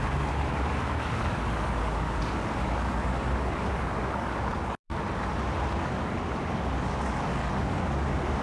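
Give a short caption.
Steady city road-traffic noise from cars and buses passing on a wide street, with a constant low rumble.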